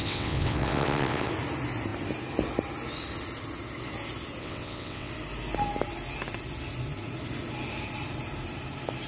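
Steady low mechanical hum under an even hiss, with a few light clicks in two quick pairs, about a quarter and about halfway in.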